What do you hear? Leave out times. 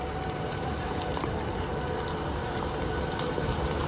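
Toyota RAV4 Hybrid slowly reversing into a dirt parking spot.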